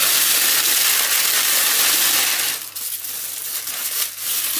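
Thin plastic carrier bags crinkling and rustling as they are pulled open and peeled off a wrapped package. The crinkling is loud and continuous for the first two to three seconds, then drops to softer, occasional rustles.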